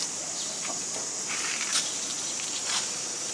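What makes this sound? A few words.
tree branches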